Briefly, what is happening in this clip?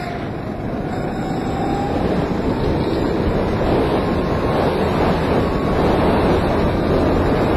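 Go-kart engine running hard on track, heard onboard through heavy wind noise on the microphone.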